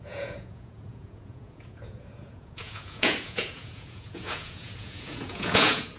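Nylon stocking being dragged up and off a head: a rasping, rustling friction noise that starts about two and a half seconds in and lasts about three seconds, loudest near the end as the stocking pulls free.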